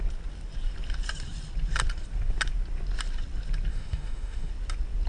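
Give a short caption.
Steady low rumble of wind buffeting the camera microphone.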